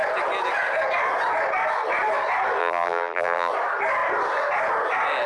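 Dogs in shelter kennels barking and yipping together in a continuous din.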